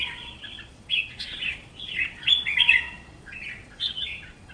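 Red-whiskered bulbuls singing against each other, a string of short, quick warbled phrases about every half second to second.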